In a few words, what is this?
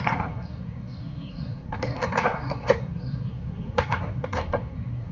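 wire spool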